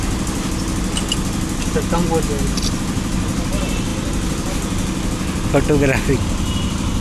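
An engine idling steadily in the background, a low pulsing rumble, with a few light metal tool clicks and a brief voice about five and a half seconds in.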